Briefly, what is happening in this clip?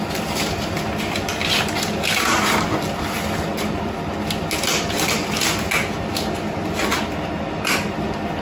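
Rubber-gloved hand wiping a bath panel and bath rim with a cloth: a scatter of short rubbing strokes.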